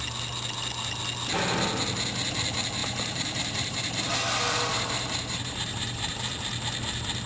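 Small model Stirling engine running on a spirit lamp's heat, its crank, connecting rods and flywheel making a steady mechanical clatter. It grows a little louder from about one and a half seconds in for a few seconds.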